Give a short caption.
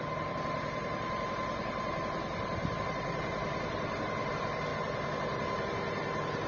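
Heavy engine running steadily at idle, with a constant high tone over the drone.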